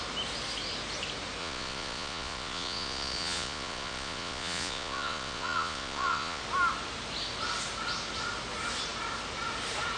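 A crow caws three times in quick succession about six seconds in, followed by a run of short repeated bird notes, over steady outdoor background noise.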